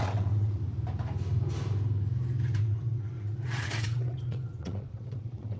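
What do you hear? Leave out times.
Small plastic toy cars tipping one after another into a shallow tub of water, with several short splashes and a few light plastic clicks over a steady low hum.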